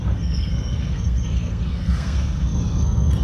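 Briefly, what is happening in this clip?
CSX freight train of covered hopper cars rolling past, a steady low rumble with a few faint thin high tones over it.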